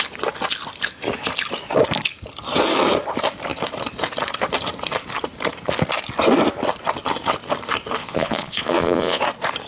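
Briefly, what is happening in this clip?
Close-miked eating of wide flat noodles: wet chewing and mouth clicks throughout.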